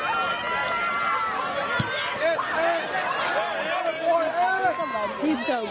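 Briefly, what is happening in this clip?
Many voices talking and calling out over one another at once, with no single clear speaker: sideline chatter and shouting at a soccer game.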